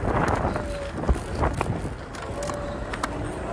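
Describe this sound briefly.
Wind rushing over the microphone of an electric scooter riding along a paved path, with tyre and rattle noise and irregular knocks from bumps.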